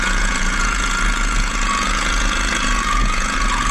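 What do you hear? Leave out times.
Modified garden pulling tractor's engine running hard and steady through a pull, heard close up from behind.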